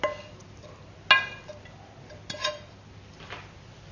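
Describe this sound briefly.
A wooden spatula knocking and scraping against a nonstick frying pan and a ceramic plate as sautéed green beans are pushed out of the pan.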